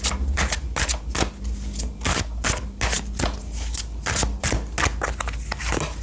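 A deck of tarot cards shuffled by hand: a string of crisp, irregular card clicks, about three a second.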